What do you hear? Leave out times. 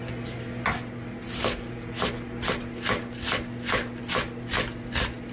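Eggs frying in oil in a pan with a steady sizzle and small pops.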